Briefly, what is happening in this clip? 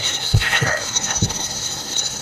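A few separate computer mouse clicks over a faint steady hiss.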